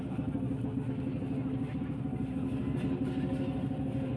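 Lion dance percussion: a drum beaten in a fast, continuous roll, with a steady ringing metal tone over it.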